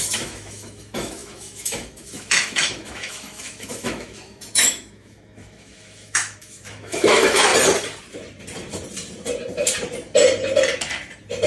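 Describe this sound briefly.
Irregular clinking and clattering, a few knocks at a time.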